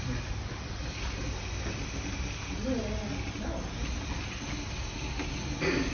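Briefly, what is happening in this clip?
Steady room hiss and low hum.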